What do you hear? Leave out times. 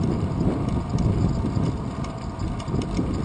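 Wind buffeting and road rumble picked up by a handlebar-mounted action camera on a moving bicycle, a steady noise that swells and eases several times.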